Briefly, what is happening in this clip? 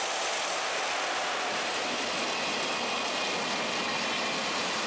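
JR Freight EF66 electric locomotive and its long freight train approaching.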